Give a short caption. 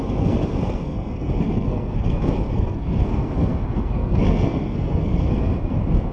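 Car driving fast on a race circuit: a loud, steady mix of engine, tyre and wind noise heard onboard.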